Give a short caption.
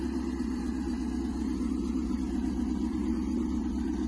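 ProCharger F1A-supercharged 4.6-litre V8 of a Mustang SVT Cobra 'Terminator' running at idle, its level swelling and easing gently.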